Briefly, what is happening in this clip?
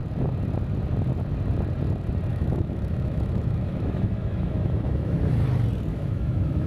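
Steady wind rush and engine rumble of a motorcycle riding at road speed, heard from the bike itself.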